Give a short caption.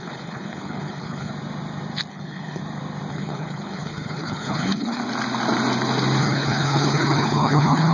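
Volkswagen Touareg's V10 twin-turbo diesel engine running low and steady.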